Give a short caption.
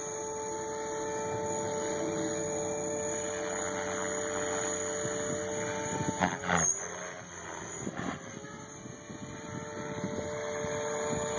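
Align T-Rex 500 electric RC helicopter spooling up and flying.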